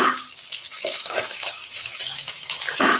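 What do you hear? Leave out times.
Snow peas sizzling as they are slid from a plate into a hot electric skillet with beef, a steady frying hiss broken by a few short clattering knocks.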